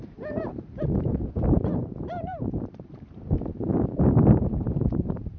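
Footsteps squelching and splashing through wet mud and shallow water on a tidal flat, in irregular short knocks. Two short pitched calls, each rising then falling, come less than half a second in and again about two seconds in.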